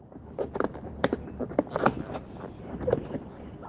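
Rubber facepiece of a Soviet PBF gas mask being stretched and worked by hand around its filter opening: irregular small rubs, creaks and clicks.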